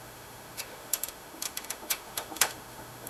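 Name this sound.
computer case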